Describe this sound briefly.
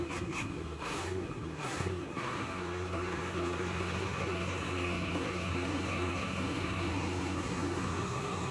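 Leyland Hino diesel engine running with the engine cover open.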